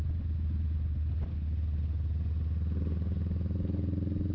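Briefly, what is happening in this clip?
Honda Rebel 500 parallel-twin engine running through a Vance and Hines slip-on exhaust while the bike is ridden. The note holds fairly steady with a few brief breaks.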